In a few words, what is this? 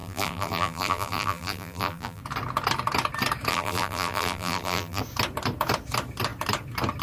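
metal fittings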